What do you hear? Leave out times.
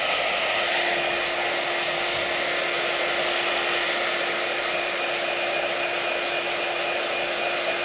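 Handheld iTeraCare terahertz wand running, its built-in fan giving a steady, hair-dryer-like whir with a constant hum and a faint high whine.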